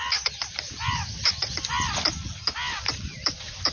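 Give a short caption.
Goats tearing and cropping grass, a quick irregular run of crisp snaps and rips as they pull at the blades.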